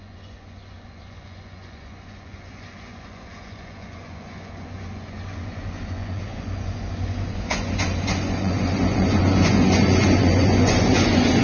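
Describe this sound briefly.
EMD GT26CW-2 diesel-electric locomotive with its 16-cylinder EMD 645E3C two-stroke engine, pulling a long freight train.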